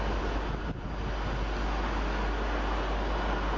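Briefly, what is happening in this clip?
Steady vehicle noise with a heavy low wind rumble on the microphone, as a Northern Rail class 323 electric multiple unit approaches from a distance.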